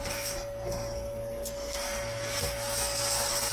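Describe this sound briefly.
A small blade slitting the packing tape on a cardboard shipping box, with irregular scratching and rubbing along the tape and cardboard and a few sharper knocks.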